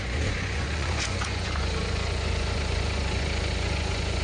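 BMW car engine running at low revs as the car creeps slowly forward, with a couple of brief clicks about a second in.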